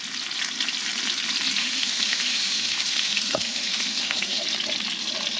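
Partridge and fish frying in garlic, butter and vegetable oil in a frying pan on a camp stove, sizzling steadily with fine crackles. One brief knock about three and a half seconds in.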